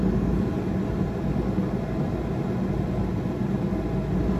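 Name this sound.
propane burner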